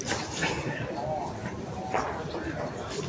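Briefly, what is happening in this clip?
Background voices of players and spectators talking in an indoor bowls hall, with a few short sharp knocks.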